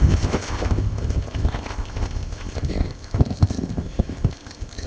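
Wind buffeting the microphone, and sea water slapping and splashing against a fishing kayak's hull in choppy water, with irregular knocks.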